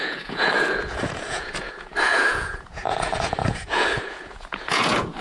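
Footsteps crunching and scraping on stony ground, irregular and uneven, with a cluster of sharp crunches about four and a half seconds in.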